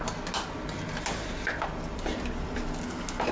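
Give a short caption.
A wooden-handled spoon scraping and tapping against a plastic tub as lumps of clarified butter are scooped out and dropped into a cast-iron pan: a series of light, irregular clicks and taps.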